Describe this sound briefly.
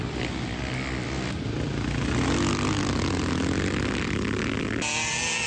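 Racing ATV (quad) engines running hard on a dirt track, revving and accelerating through corners.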